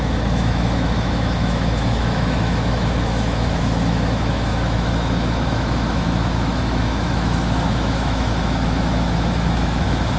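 Steady low mechanical rumble with a faint hum, like a running engine in the background, unbroken throughout.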